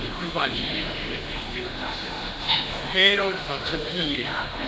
Chaotian Temple, Beigang Township - Walking in the temple inside
Walking in the temple inside